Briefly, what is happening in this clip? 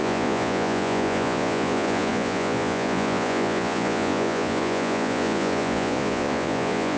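Shallow stream rushing fast over rocks, a steady noise of water.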